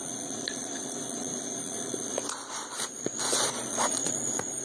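Steady electrical mains hum with a thin high steady whine over it, and a few short faint clicks and rustles of handling as the recording device is moved.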